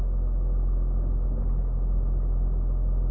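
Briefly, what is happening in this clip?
Scania R450 truck's 13-litre inline-six diesel running steadily under way, heard inside the cab as a low drone with road rumble.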